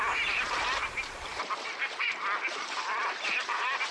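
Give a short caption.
A large flock of feeding cormorants and other waterbirds calling: many short calls overlap without a break.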